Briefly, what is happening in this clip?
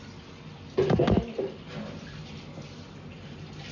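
Cake batter being stirred by hand in a bowl.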